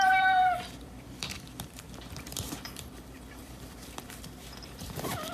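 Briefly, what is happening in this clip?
A Yorkshire Terrier puppy whining.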